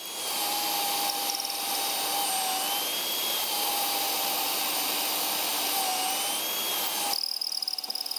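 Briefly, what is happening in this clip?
Cordless drill running at fast speed, boring a pocket hole through the pocket-hole jig's hardened steel guide into a board, with a shop vacuum on the jig's dust extraction running underneath.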